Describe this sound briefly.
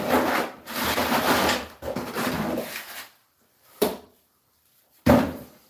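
Steel trowel scraping and spreading mortar over a concrete floor.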